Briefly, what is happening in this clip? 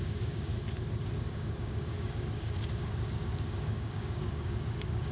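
A 4x4 competition truck's engine running steadily: a deep, even rumble with a faint hum over it and a few sharp clicks.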